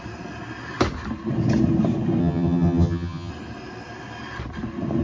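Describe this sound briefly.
Roddie R8 hydraulic pipe-bursting machine working its pulling cylinders on the rod.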